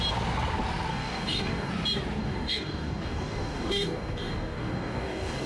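Street traffic: a steady low engine rumble with about six short, high beeps of a vehicle horn spread through it.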